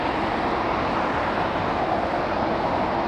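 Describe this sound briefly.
Jet engines of a Boeing 747-8F freighter, four GEnx turbofans, running at low taxi power: a steady, even rush of engine noise that neither rises nor falls.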